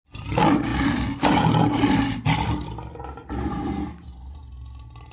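Lion roaring: a few long, deep, loud calls in the first four seconds, then trailing off into quieter grunts that cut off just before the end.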